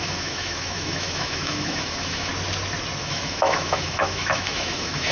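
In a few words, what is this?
knocking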